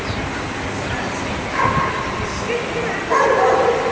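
A dog yelping three times over a steady low hum of traffic. The calls come about two seconds in, just under three seconds in, and the last and loudest runs for about a second near the end.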